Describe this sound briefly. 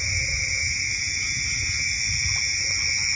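Steady chorus of night insects, a constant high-pitched trilling at several pitches, with scattered small clicks.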